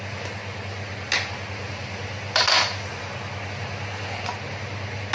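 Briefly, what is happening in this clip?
Kitchen utensils being picked up and set down: knives and a plastic grater knocking against a wooden cutting board in a few short clacks.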